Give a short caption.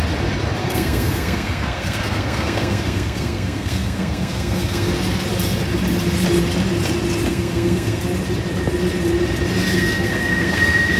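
Freight train rolling past at close range.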